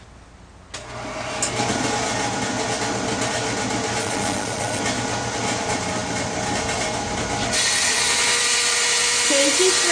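Table saw fitted with a blade made for cutting HardieBacker cement board, starting up about half a second in and running steadily with a motor whine. The sound turns harsher and hissier about seven and a half seconds in, as the blade cuts the cement board.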